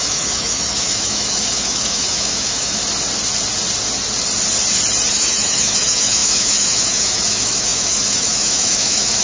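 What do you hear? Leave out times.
Marinated beef and chicken skewers sizzling on an electric tabletop grill, a steady hiss with a couple of light clicks from metal tongs.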